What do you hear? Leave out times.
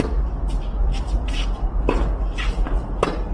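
Tennis rally.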